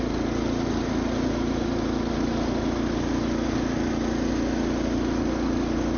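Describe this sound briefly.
Predator 212 single-cylinder four-stroke engine on a Craftsman GT5000 riding mower running at a steady speed, holding an even pitch as the mower drives along a gravel trail.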